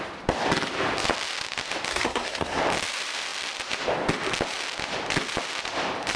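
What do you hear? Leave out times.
Fireworks crackling and popping without pause.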